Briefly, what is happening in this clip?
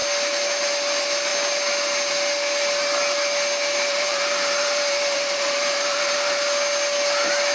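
Numatic tub vacuum cleaner running steadily at full power while its floor head is pushed over carpet: a constant rushing noise with a steady motor whine.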